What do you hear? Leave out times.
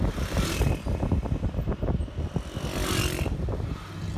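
Continuous rumble of a vehicle driving along a busy street, with engine and road noise and fluttering buffeting on the microphone.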